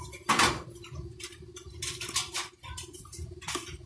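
Irregular small clicks and scrapes of metal tweezers and tiny parts against the plastic midframe of a copy Samsung Galaxy S3 as a replacement power button is fitted, with one louder click about half a second in, over a low steady hum.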